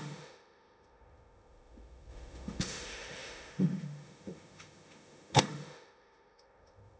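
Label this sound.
pistol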